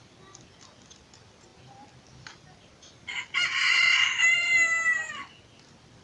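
A rooster crowing once, a single call of about two seconds starting about three seconds in, harsh at the start and dropping slightly in pitch as it ends.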